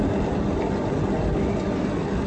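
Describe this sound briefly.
Wind buffeting the microphone and tyre rumble from an electric cargo bike rolling along an asphalt road, with a steady hum.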